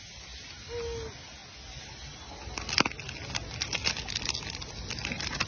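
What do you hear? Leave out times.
A macaque handling and tearing at a crinkly plastic snack wrapper while it eats.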